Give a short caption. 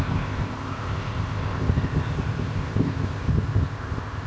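Street traffic at a city intersection.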